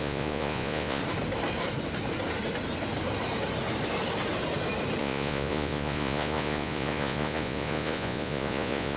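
Intermodal freight train's container and well cars rolling past close by: a loud, steady rolling noise of steel wheels on rail.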